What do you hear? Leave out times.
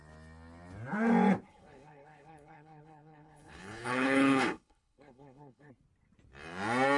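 Several cows mooing over and over.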